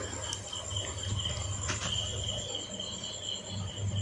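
A cricket trilling steadily and faintly, with a low hum beneath it.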